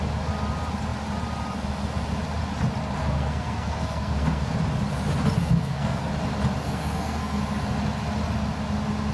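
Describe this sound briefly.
Doosan DX350LC-3 excavator's diesel engine running steadily under load while it digs.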